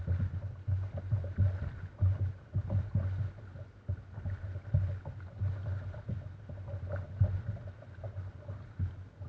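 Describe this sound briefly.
Sit-on-top plastic kayaks being paddled on calm sea water: paddle splashes and water lapping and slapping against the hull. It comes as irregular dull knocks and surges.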